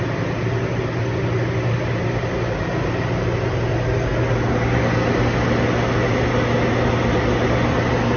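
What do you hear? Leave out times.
Off-board MaxAir car-wash blower dryers running with a loud, steady low hum and rush of air.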